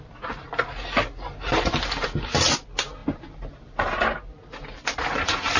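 Cardboard and paper packaging being handled and pulled apart by hand: a run of short scrapes, rustles and light taps, with a longer paper rustle near the end.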